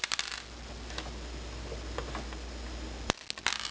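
Plastic model sprue cutters snipping figure parts off a plastic sprue: a quick cluster of sharp clicks at the start, a few single snips, then a loud snap a little after three seconds followed by more clicks.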